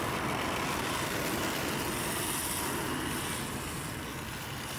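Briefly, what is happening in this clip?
Radio-controlled drift car running at a distance: the thin whine of its brushless electric motor, with the tyres sliding on asphalt.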